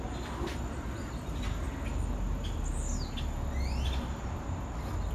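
Birds calling in tropical forest: a few short whistled calls that slide down in pitch, and one that slides up about three and a half seconds in. Under them runs a steady high hum and a low rumble.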